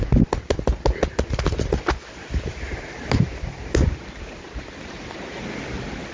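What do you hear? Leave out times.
Handling noise on the recording phone.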